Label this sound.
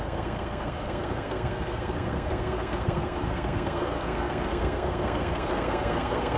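truck engine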